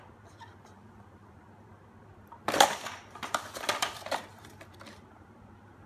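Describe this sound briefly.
Plastic clatter and cardboard crunching as a large toy monster truck is pushed down onto a cardboard Happy Meal box on a tile floor.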